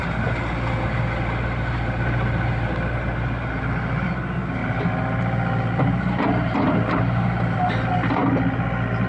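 SDLG crawler excavator's diesel engine running steadily as the boom and bucket work, with a handful of sharp knocks between about six and eight seconds in.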